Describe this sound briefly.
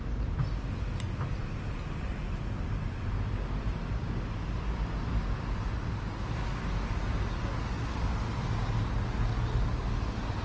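Steady outdoor street ambience: a continuous low rumble of road traffic.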